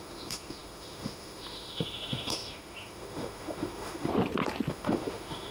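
Footsteps on dry forest-floor litter, crunching and rustling, thickest about three and a half to four and a half seconds in. Two sharp clicks cut in, about half a second and two seconds in. A short, fast bird trill and a few high chirps sound in the background.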